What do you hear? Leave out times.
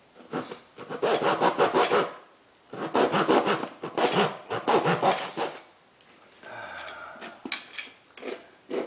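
A keyhole saw's blade rasping back and forth through the toe of a worn leather Justin boot in several bouts of quick strokes with short pauses between them.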